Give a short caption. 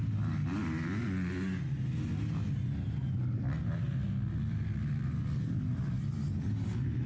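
Motocross dirt-bike engines running on the track, their pitch rising and falling several times as they are revved and let off.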